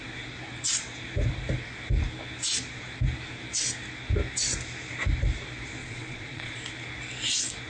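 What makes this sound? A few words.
orange peeling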